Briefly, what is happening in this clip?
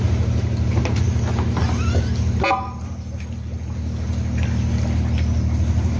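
Boat engine idling alongside a jetty with a steady low hum.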